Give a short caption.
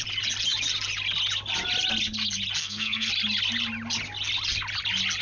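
A flock of budgerigars chattering, chirping and squawking continuously, many birds calling over one another.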